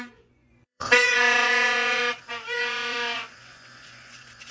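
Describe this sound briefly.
Plastic torotot party horn blown in three loud, steady, buzzy blasts of one pitch.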